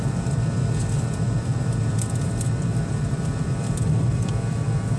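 Cabin noise of a Fokker 100 in the climb: the steady, loud drone of its twin rear-mounted Rolls-Royce Tay turbofans and rushing air, with a layer of steady whining tones above it. A few light clicks and crackles come through now and then.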